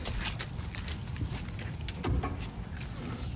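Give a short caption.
Pit bull puppies playing.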